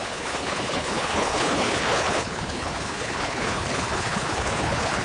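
Steady rushing of a swollen river running high with autumn rain.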